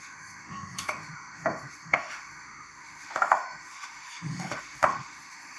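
A spoon mixing a thick flour-and-spice batter in a bowl as water is worked in a little at a time, with scattered light clinks and taps against the bowl at irregular intervals.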